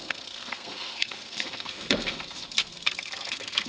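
Water lapping and sloshing against a small fishing boat's hull over wind noise, with scattered small clicks and a dull knock about two seconds in.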